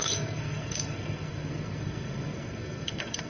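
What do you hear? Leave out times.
Pliers clinking against metal around a motorcycle engine while hoses are being worked loose.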